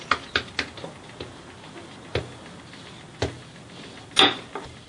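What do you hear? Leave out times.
Wooden rolling pin knocking and clacking against a stone worktop as laminated croissant dough is rolled out: scattered sharp knocks with a run of light ticks.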